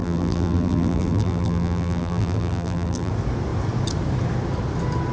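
Steady street traffic noise, a low rumble of passing motor vehicles. A few light clicks of chopsticks against a bowl sit on top.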